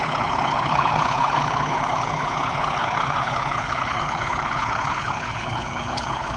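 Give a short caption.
Model Class 37 diesel locomotive's DCC sound decoder playing diesel engine sound through its small onboard speaker as the train runs past.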